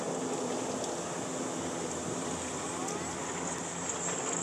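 Automatic car wash running over the car, heard from inside the cabin: a steady rush of water spraying and sheeting over the windshield and body, with a low steady hum of the wash machinery under it.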